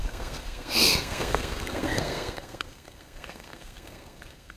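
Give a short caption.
Footsteps on dry desert ground with brush and clothing rustling as a person walks through scrub.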